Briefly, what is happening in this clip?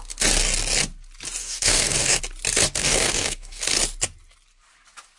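Velcro (hook-and-loop) strips being peeled apart one after another.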